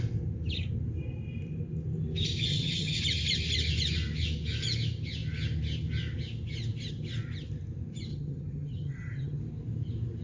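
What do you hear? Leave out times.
Indian ringneck parakeets (rose-ringed parakeets) calling: a few short chirps.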